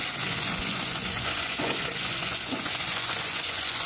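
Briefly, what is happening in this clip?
Bánh xèo batter frying in hot oil in a pan.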